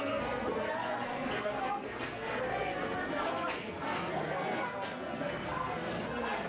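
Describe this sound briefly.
Speech only: young people chatting, several voices talking at once.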